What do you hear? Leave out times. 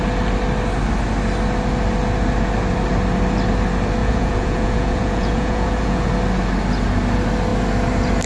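Diesel engine of a MAN truck carrying a Schwing Stetter concrete pump running steadily to power the hydraulics as the pump's boom is raised and unfolded: a steady engine hum whose pitch shifts slightly now and then.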